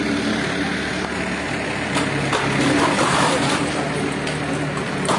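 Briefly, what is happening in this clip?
Diesel engine of a JCB 3CX backhoe loader running steadily while its arm pulls at a shop's awning sign, with a few sharp knocks and scrapes.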